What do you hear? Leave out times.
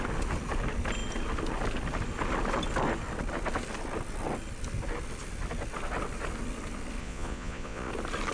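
Electric mountain bike (Specialized Turbo Levo) riding fast down a loose dirt trail: wind buffeting the camera microphone, tyres crunching and skidding over dirt and rocks, and the bike rattling with many sharp knocks over rough ground.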